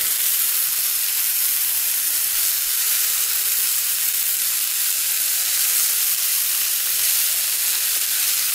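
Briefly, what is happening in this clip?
Boiled cauliflower pieces frying in hot oil and onion-tomato masala in a clay pot.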